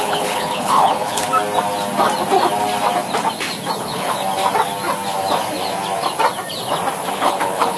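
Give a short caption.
Hens clucking and murmuring continuously as they forage, with scattered light clicks.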